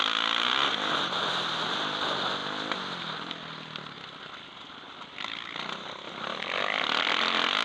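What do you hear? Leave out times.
Motocross bike engine revving hard and easing off over and over as it races round a dirt track, heard from the rider's helmet, with the loudest surges of throttle several times along the way.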